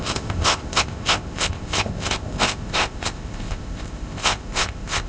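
Fingers rubbing and scratching across the dry, crisp crust of a freshly toasted slice of bread, a run of short rasping strokes, about three a second. The strokes pause a little past three seconds, then three more follow. The crisp surface is the sign that the bread has toasted.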